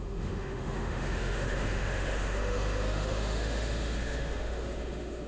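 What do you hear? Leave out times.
Wind buffeting an action camera's microphone while riding a mountain bike, with the steady hum of knobby tyres rolling on asphalt.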